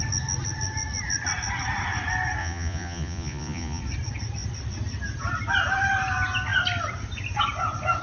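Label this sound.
rooster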